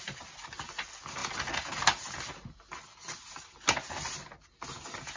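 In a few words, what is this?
packaging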